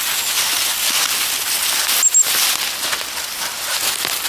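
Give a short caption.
Footsteps crunching and rustling through dry leaf litter.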